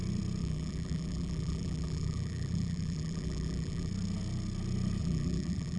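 A fishing boat's engine running steadily with the boat underway: an even, low drone.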